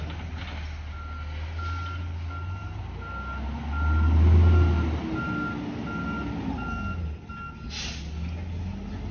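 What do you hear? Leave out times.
Automated side-loader garbage truck at work: the diesel engine runs steadily under the knocks and clatter of carts being lifted and dumped. After a cut.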